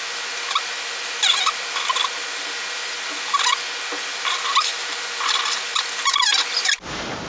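A string of short, high-pitched squeaks, each falling slightly in pitch, scattered irregularly and coming faster in a quick cluster near the end, before the sound cuts off abruptly.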